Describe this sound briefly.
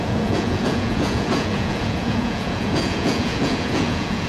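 A freight train of Hoki 800 ballast hopper wagons hauled by an EF64 electric locomotive rolls slowly past, under a steady low hum.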